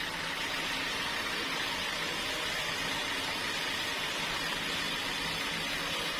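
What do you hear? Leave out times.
Homemade band sawmill running steadily.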